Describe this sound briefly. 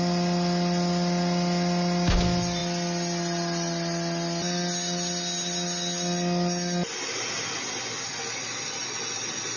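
A table saw's electric motor spins up with a rising whine that settles into a steady hum.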